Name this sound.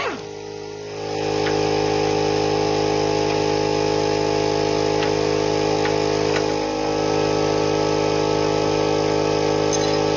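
impact wrench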